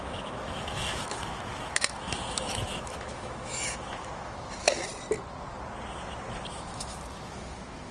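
Dishes and utensils handled: a few short scrapes and sharp clicks over a steady background hiss.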